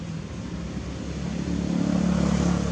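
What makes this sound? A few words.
motorcycle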